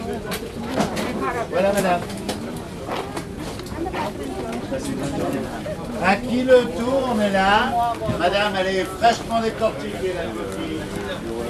Av. de Saxe, Paris, France - Passing through the market rue de Saxe, Paris
Walking through the market, rue de Saxe, Paris, Saturday morning